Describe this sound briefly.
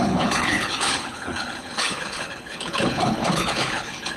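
Steel wheel-rim centre discs clanking and clinking as they are handled and tossed onto a pile of discs, a string of separate ringing metal impacts.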